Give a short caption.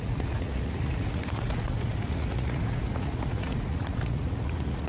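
Steady rain falling on hard surfaces, with many sharp drops ticking irregularly over a low rumble.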